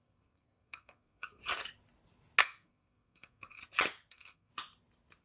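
AA batteries being fitted into the plastic battery compartment of a pistol-grip RC transmitter: a string of irregular light clicks and taps.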